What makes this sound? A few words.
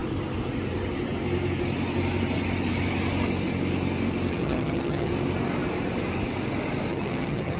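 truck engine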